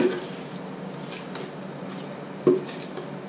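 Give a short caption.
Wire whisk clinking and knocking against a metal mixing bowl and a plastic measuring jug while batter is poured and stirred.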